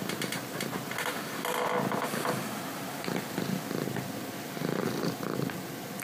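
Domestic cat purring softly, with scattered light clicks and a brief louder rustle about one and a half seconds in.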